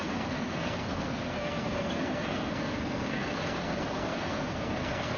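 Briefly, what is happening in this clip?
CSX double-stack intermodal freight train rolling past, its wheels clattering over the rail joints, with a steady squeal running under the rumble.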